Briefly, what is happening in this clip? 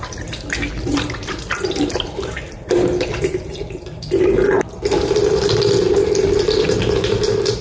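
Bathroom tap running into a sink, with water splashing unevenly as hands scoop it onto the face and arms, as in ablution (wudu) before prayer.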